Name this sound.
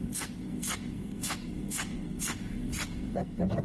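spot welder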